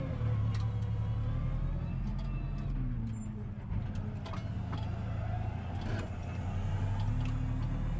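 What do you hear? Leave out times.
Tractor diesel engine running steadily under load while pulling a tillage implement through the soil, burning about 2.5 to 3 litres of fuel.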